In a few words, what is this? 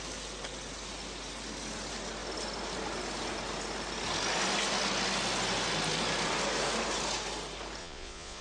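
vehicle engine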